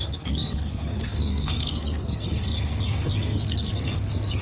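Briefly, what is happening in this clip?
Many birds chirping at once, a dense stream of short, overlapping falling calls, over a steady low hum.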